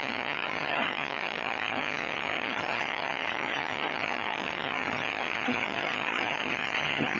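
Audience applauding steadily at the close of a lecture, starting to fade near the end.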